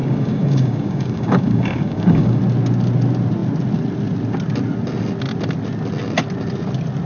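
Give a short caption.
Car cabin noise while driving slowly.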